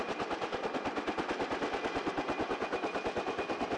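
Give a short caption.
Kaman K-MAX helicopter's intermeshing twin rotors beating rapidly and steadily, with a steady high whine running over the beat.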